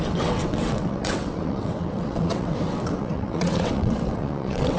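Utility knife slicing clear packing tape on a cardboard box: short scraping and clicking strokes at irregular intervals.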